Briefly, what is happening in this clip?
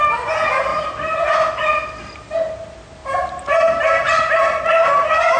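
A pack of beagles baying on a rabbit's trail, many voices overlapping in a continuous chorus.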